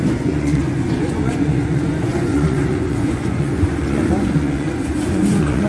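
Busy street ambience: indistinct voices of passers-by over a steady low rumble of traffic.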